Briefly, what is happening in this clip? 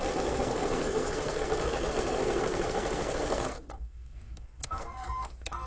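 Electric sewing machine stitching.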